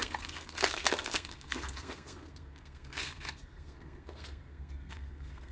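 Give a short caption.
Clear plastic packaging crinkling and tearing as it is pulled open and crumpled by hand.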